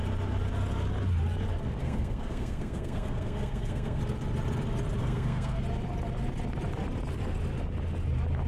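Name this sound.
engine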